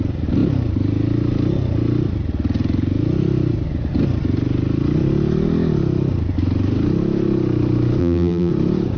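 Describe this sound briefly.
Crossfire 250 trail motorcycle engine running loudly, its pitch rising and falling again and again as the throttle is opened and closed over a rough, slippery track.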